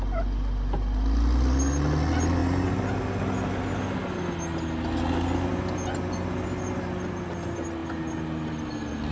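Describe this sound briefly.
Caterpillar D6R XL crawler bulldozer's diesel engine running under load as it pushes soil and brush.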